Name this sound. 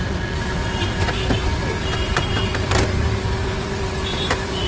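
street traffic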